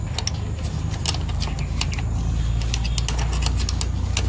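Handlebar clamp of a vibration-reduction rod being fitted by hand onto a motorcycle handlebar: a run of small, irregular clicks and taps as the clamp is worked into place and locked shut.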